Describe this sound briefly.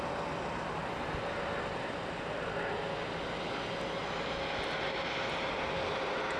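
Business-jet turbofan engines heard in a series of cut-together clips. First comes a loud, hissing jet.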